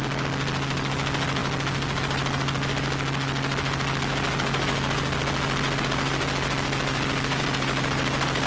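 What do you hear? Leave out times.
Helicopter drone from the rotor and engine, close and steady.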